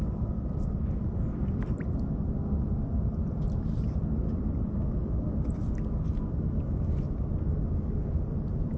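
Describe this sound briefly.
Wind buffeting the microphone outdoors, a steady low rumble.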